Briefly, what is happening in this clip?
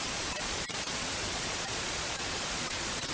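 Steady white noise: an even hiss, strongest toward the high end.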